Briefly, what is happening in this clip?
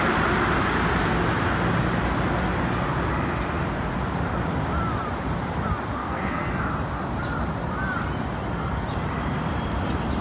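Steady outdoor traffic hum, easing slightly.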